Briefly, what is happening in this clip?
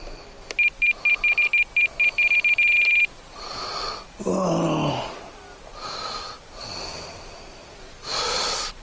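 Spektrum NX8 radio-control transmitter giving quick runs of short, high beeps as the trim is stepped.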